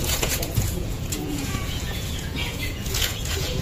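Fish being cut and pulled apart by hand against a boti, the upright curved kitchen blade: a few faint scrapes, ticks and soft wet handling sounds over a quiet background.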